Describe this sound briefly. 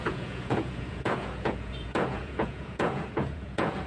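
Hammer tapping out a dent in the sheet-metal rear body panel of a Toyota Alphard.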